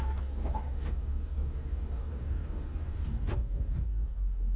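Inside the cab of a 1970 Chevy C10 with a straight-six engine, driving slowly: a steady low rumble of the engine and running gear, with a couple of short sharp clicks, the strongest about three and a half seconds in.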